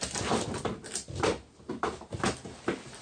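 Light, irregular clicks and rustles of handling as a clock radio's power cord is plugged into a wall outlet.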